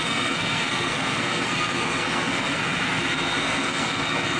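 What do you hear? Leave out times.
Fire engines running their pumps to feed charged hoses and an aerial ladder: a steady, loud engine drone with a thin, steady high whine over it.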